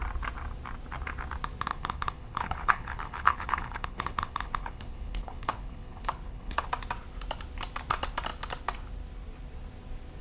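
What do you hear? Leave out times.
Razer Basilisk V3 gaming mouse clicked by hand, its buttons pressed over and over in quick runs.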